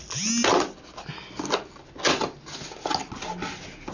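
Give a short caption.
Cardboard handling: a laptop's retail box rubbing, scraping and knocking as it is worked out of its tight brown cardboard outer sleeve, with scattered clicks and thumps.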